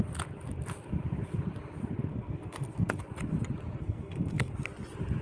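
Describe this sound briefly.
Plastic-wrapped cardboard box being pulled and torn open by hand: irregular rustling and scraping with many sharp crackles of tearing card and film, over heavy low rumbling.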